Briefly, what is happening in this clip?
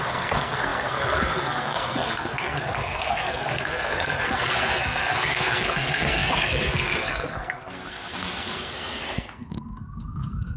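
Shallow water moving and splashing around a phone held half under the surface, recorded by the phone itself inside a waterproof pouch.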